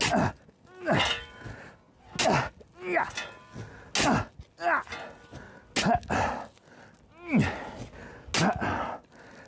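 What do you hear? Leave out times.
Shovel digging into sandy soil.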